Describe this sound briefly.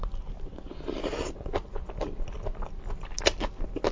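Close-miked eating of a spoonful of rice topped with napa cabbage kimchi.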